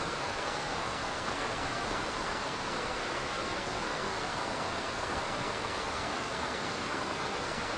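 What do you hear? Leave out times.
Stream water babbling over rocks: a steady, even rush of flowing water.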